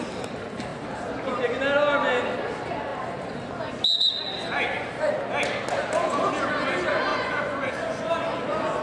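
Gym crowd and coaches shouting during a wrestling bout, broken by two short, high referee's whistle blasts, about four seconds in and near the end: stopping the action and restarting it from the center.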